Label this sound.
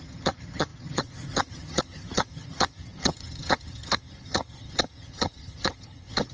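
hammer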